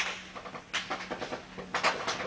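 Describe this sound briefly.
Rapid, irregular bursts of automatic gunfire, cracks coming in dense volleys.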